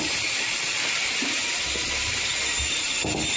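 Wooden rolling pin rolling out flatbread dough on a wooden board, with a few light knocks of the pin against the board near the start and once near the end, over a steady hiss.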